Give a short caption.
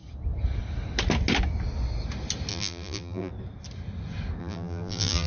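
Impact wrench fired in two short bursts, tightening the bolt on a new Jeep Grand Cherokee WJ track bar.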